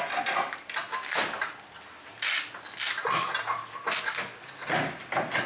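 Irregular metallic clinks and knocks of hand tools and bolts being picked up and handled, a few per second, with one sharp knock near the end.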